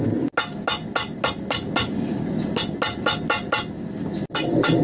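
A quick series of sharp, clinking clicks, about three to four a second, broken off abruptly twice.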